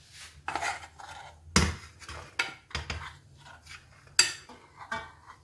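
Metal spoon scraping and knocking against a saucepan and a steel plate while scooping out cooked maize-flour dough: a run of irregular clinks and scrapes, the loudest about two seconds in and again past four seconds.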